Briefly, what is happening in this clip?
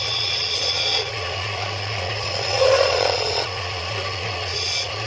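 Wood lathe running with a steady motor hum while a cutting tool scrapes against the spinning wooden spindle on and off.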